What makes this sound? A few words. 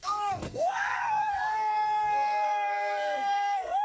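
human voice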